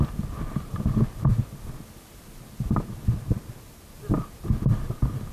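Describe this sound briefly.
Irregular dull knocks and thumps from a bike-mounted camera jolting over rough stony and leafy ground.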